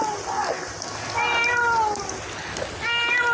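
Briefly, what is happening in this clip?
A cat meowing over and over.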